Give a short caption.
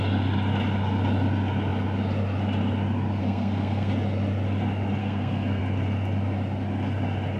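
International Harvester 756 tractor engine running steadily under load while pulling an oat-cutting machine, a constant low hum that fades slightly as the tractor moves away.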